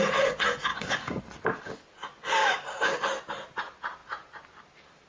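A woman's excited, wordless vocal reaction: breathy gasps, short squeals and giggles in a string of bursts, loudest at the start and dying away near the end.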